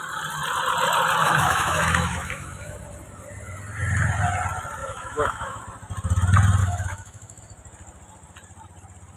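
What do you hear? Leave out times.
Motor vehicles passing on a road.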